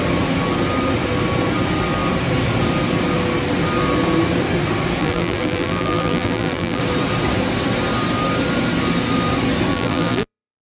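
Steady machine-shop hum of running machinery and fans, with faint steady tones riding on it. It stops abruptly near the end.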